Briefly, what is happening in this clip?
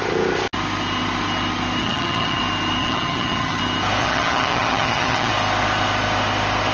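An engine idling steadily with a constant low hum under a dense hiss.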